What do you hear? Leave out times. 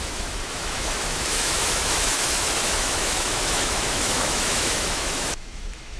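Ocean surf breaking and washing up the beach.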